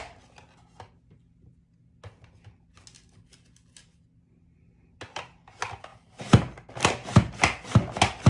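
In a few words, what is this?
mandoline slicer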